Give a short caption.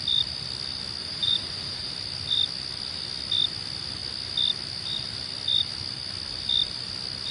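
Insects chirping.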